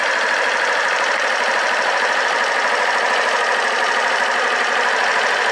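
Suzuki Swish scooter's 125 cc single-cylinder engine idling steadily, heard thin with little low end.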